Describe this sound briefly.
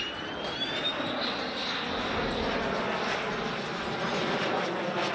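F-16C fighter jet engine going to full afterburner for a near-vertical climb.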